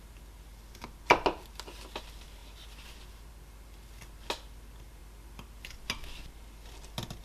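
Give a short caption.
Flexcut roughing knife carving a basswood block by hand: irregular slicing cuts and clicks as shavings come away, with short scraping strokes.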